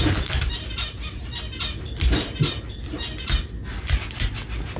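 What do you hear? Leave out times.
Rustling and crinkling of artificial silk flowers and a glittery wire garland being handled and worked into a centerpiece, with irregular sharp clicks and taps.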